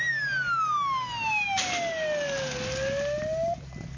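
Siren on a rally zero course car wailing, its pitch rising, falling slowly, then rising again before cutting off suddenly, over the car's engine and a rush of road noise as it passes. The siren warns spectators that the stage is about to go live.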